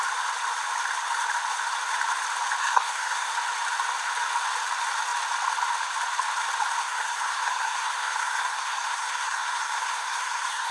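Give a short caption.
A steady hiss of filtered noise, like static or rushing water, with the low end cut away and a few faint steady tones inside it, slowly growing louder.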